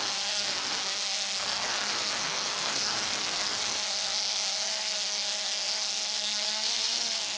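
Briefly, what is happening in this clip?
DJI Phantom 2 quadcopter's four electric motors and propellers whining in flight, heard close up from the drone itself. The whine is loud and steady, and its tones waver in pitch as the motors change speed to hold and steer the drone.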